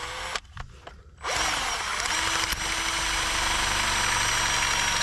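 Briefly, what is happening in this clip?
Electric drill boring out the hole of a broken stud in an exhaust manifold flange, enlarging it to tapping size for a new thread. A few short bursts.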